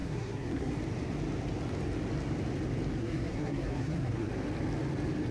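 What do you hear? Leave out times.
A steady low engine drone with an even hum, unchanging in level.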